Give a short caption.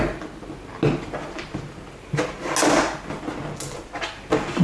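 Scissors snipping and scraping at the tape seals of a cardboard box while the box is handled: a scattered series of short clicks and rustles.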